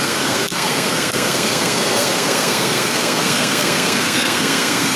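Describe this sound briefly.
Steady, even hiss of outdoor background noise.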